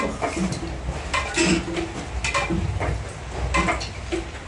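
Irregular light taps and clicks, roughly two a second and one louder knock about one and a half seconds in, over a low steady rumble.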